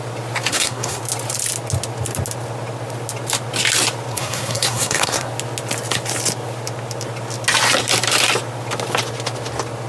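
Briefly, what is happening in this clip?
Plastic food packaging crinkling and rustling in short, irregular bursts as a meal kit's vacuum-packed steak and plastic vegetable tray are handled and unpacked.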